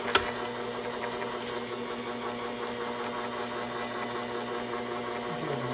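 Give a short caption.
Sunbeam stand mixer's motor running steadily on its slow kneading setting, the dough hooks turning bread dough in a stainless steel bowl.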